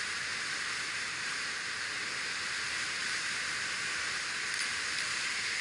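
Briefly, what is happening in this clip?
Steady rush of water pouring out of a concrete gravity dam into its stilling basin.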